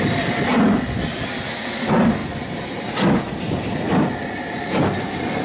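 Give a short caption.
Southern Railway S15-class steam locomotive No. 847: a steady hiss of steam at rest.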